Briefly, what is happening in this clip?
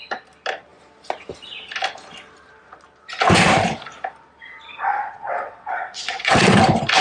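Yamaha RX135's two-stroke single-cylinder engine being kick-started for its first start after a rebuild.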